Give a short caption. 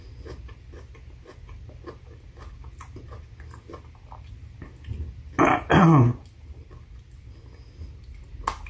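Close-up chewing of broccoli florets, with many small crisp crunches.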